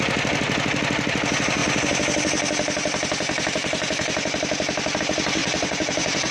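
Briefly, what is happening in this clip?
Large table-mounted circular saw ripping a waru (sea hibiscus) log lengthwise into battens, running steadily with a motor's drone and a rapid fine pulsing beneath.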